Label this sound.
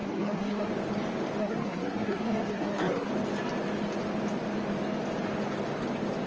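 foundry furnace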